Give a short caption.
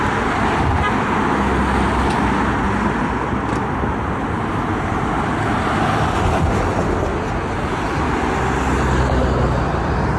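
Road traffic: cars passing one after another, each swelling and fading.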